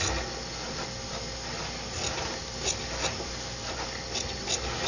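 Large tailor's shears cutting through cotton shirt fabric, the blades closing in several crisp snips at irregular intervals as the shoulder line of a dress shirt is trimmed.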